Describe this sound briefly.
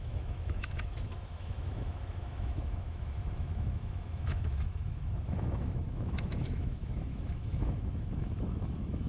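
Wind buffeting the microphone of a camera on a moving bicycle: a steady low rumble, with a few brief clicks scattered through.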